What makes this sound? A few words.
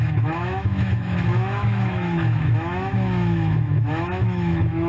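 car engine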